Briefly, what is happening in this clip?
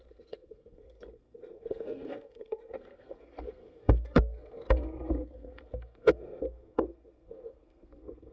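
Underwater sound picked up by a camera on a band-powered speargun.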